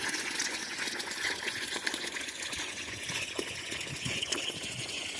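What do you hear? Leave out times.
Water gushing from a corrugated plastic hose onto muddy soil and running along a shallow irrigation channel, a steady splashing and trickling.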